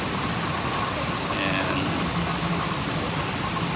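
Airport terminal ambience: a steady low hum, with faint voices of passers-by in the distance.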